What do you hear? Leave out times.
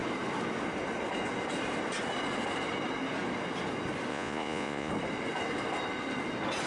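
Coal hopper wagons rolling past close by: steady wheel and rail noise with scattered clicks from the wheels over the rail joints and thin, steady high-pitched wheel squeal.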